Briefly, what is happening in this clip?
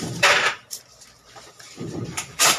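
Small gold bangles clinking and rattling against one another as they are handled, in short irregular bursts of clicks with dull knocks from fingers and handling.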